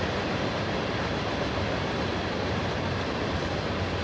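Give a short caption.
Norfolk Southern freight train's cars rolling past, a steady rumble of wheels on rail.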